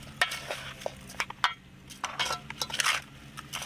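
Chopped chicken being tossed in marinade in a metal bowl with a metal spoon and wooden chopsticks: irregular scrapes and clinks of the spoon against the bowl as the meat is turned.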